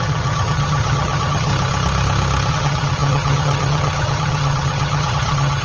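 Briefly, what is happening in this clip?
The original diesel engine of a Kubota DC60 combine harvester idling steadily, heard up close in the open engine bay.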